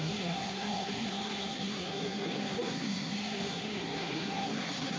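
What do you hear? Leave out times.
Steady, loud mechanical drone with several held whining tones, typical of a workshop ventilation fan or machinery running continuously.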